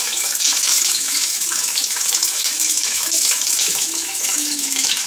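Sliced onions sizzling in a hot electric wok: a steady frying hiss with many small crackles.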